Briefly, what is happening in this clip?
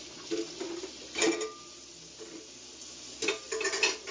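Wooden spoon stirring a thick coconut-milk turkey stew in a stainless steel stockpot, knocking against the pot's side in several sharp clacks.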